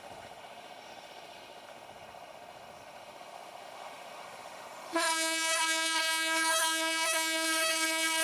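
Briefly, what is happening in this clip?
An electric-hauled express train with ICF coaches passing at speed.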